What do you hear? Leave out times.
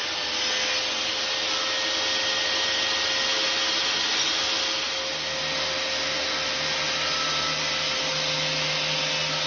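Table saw running with a steady whine while a wooden board is pushed over the lowered blade, cutting a shallow groove along its edge.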